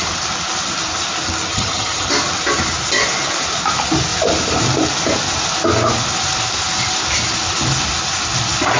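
Meat, onions and tomatoes frying in an aluminium pot, a steady sizzle with a few light clinks, and a short, louder rush of noise near the end.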